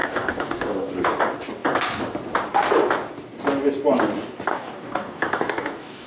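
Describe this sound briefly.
Table tennis rallies: a plastic ball clicking quickly off bats and the table, in runs broken by short pauses between points.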